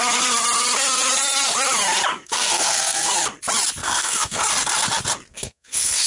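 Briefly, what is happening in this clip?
Angle die grinder with a sanding disc running with a steady whine, its pitch wavering as the disc is pressed on the steering knuckle's rusty hub mating surface to clean it flat.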